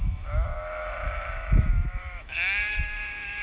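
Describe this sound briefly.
Sheep bleating.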